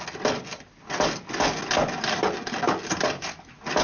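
La Populaire push-operated sewing machine being worked by hand, its mechanism making a run of sharp clacks, about two a second, with brief pauses between strokes.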